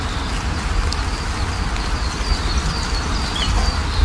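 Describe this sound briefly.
Nature ambience: a steady hiss like falling rain, with runs of short, high, repeated chirps from an insect or bird that come and go throughout.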